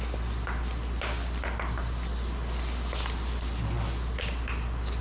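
Scattered light clicks and taps of kitchen containers and utensils being handled while ingredients go into a marinade, over a steady low hum.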